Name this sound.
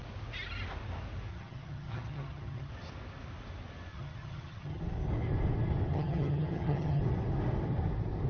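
tram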